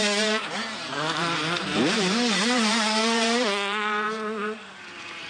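Motocross dirt bike engines revving as riders power through a tight corner, their pitch wavering up and down with the throttle. There is a quick rising rev about two seconds in, and the engine sound falls away briefly near the end.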